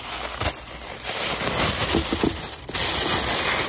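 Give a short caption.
Thin plastic bread bag crinkling and rustling in stretches as it is handled and opened.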